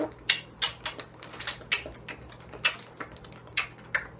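Aluminium foil on a baking tray crinkling and crackling as the tray is handled, a dozen or so sharp, uneven crackles.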